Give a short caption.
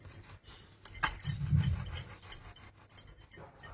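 Oiled hands kneading and pressing a soft methi thepla dough on a wooden table: faint sticky pats and squelches with many small clicks and light metallic clinks of finger rings.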